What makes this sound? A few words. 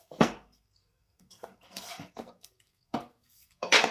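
router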